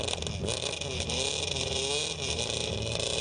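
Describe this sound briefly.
Renault Clio R3 rally car's 2.0-litre four-cylinder engine running at a steady idle with rattling and clicking over the hum.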